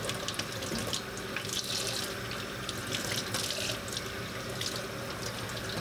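Kitchen faucet running cold water into a stainless steel sink, splashing irregularly as a dressed quail carcass is turned and rubbed by hand in the stream to rinse it. The water cuts off at the very end.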